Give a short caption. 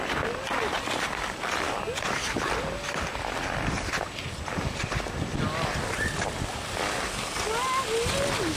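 Indistinct high-pitched children's voices calling over a steady outdoor hiss.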